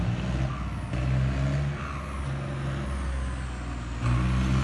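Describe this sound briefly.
Turbocharged tractor diesel engine revving, its 61-number turbo whistling in pitch that rises and falls with each rev over a low engine rumble.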